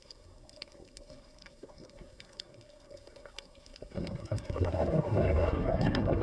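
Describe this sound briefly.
Underwater bubbling of a scuba diver's exhaled breath: long bursts of bubbles at two points, with quieter water noise in between.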